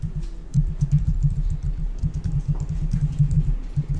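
Typing on a computer keyboard: a quick, uneven run of key clicks and key thuds.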